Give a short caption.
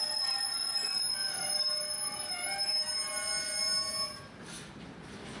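Freight train of loaded car-carrier wagons rolling past, wheels rumbling and clattering on the rails.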